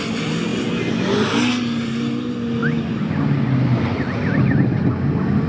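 Engines of off-road racing buggies and side-by-side UTVs running hard on a dirt track, their pitch rising and falling with the throttle, with one engine note held steady for about a second partway through.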